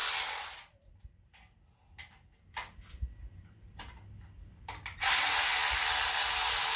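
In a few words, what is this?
power tool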